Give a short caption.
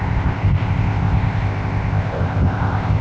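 Road traffic on a busy freeway.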